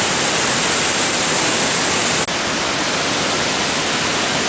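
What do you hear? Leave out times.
Steady rush of a waterfall and cascading river water.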